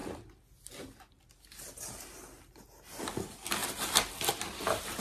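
Packaging rustling and crinkling as items are handled in a cardboard box: a quiet lull, then irregular rustles with small clicks and taps from about three seconds in.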